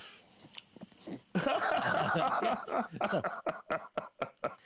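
A man laughing hard. The laughter breaks out about one and a half seconds in and turns into rapid gasping bursts, several a second.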